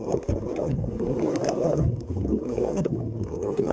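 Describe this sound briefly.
Muffled, steady rumbling water noise picked up by a camera's microphone held underwater.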